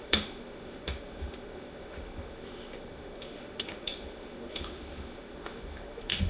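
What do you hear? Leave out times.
A metal fork clinking and scraping on a plate of spaghetti, a few sharp taps spread apart, with soft slurping and chewing of noodles between them.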